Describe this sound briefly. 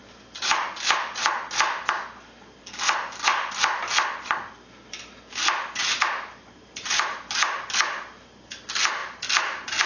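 Chef's knife chopping celery on a wooden cutting board.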